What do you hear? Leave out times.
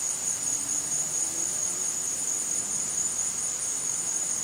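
Steady, high-pitched insect chorus: a continuous shrill drone with a fine, fast pulse.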